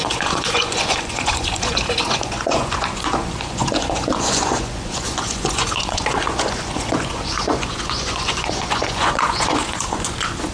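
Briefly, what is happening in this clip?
Dog eating chopped stir-fried meat: quiet, irregular chewing and crunching, a steady run of short clicks and crunches as it bites and chews.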